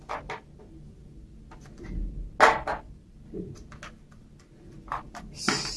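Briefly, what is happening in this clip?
Plastic toy dishes and play food clicking and knocking as they are picked up and set down: a few separate knocks.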